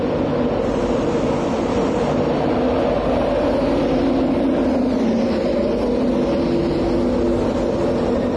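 LNER Class 91 electric locomotive and its Mark 4 coaches running in along the platform past the listener. A loud, steady hum mixes with wheel-on-rail noise.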